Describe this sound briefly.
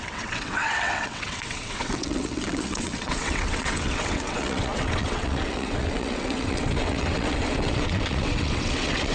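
Wind buffeting the microphone of a camera on a moving mountain bike.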